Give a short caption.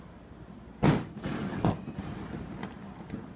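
Fireworks display.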